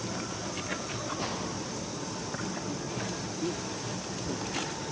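Insects droning steadily at a high, even pitch, with a few faint scattered ticks beneath.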